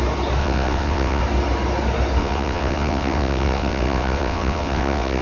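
Steady low machine hum with faint steady tones over it, even throughout with no sudden sounds.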